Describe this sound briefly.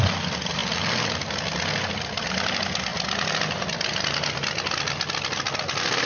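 Supercharged engine of a stagecoach-bodied wheelstander dragster running loud and revving, throwing flames from its exhaust.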